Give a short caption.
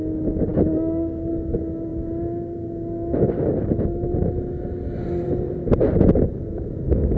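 Motorcycle engine running, heard from a camera riding on a moving motorcycle in a group of bikes.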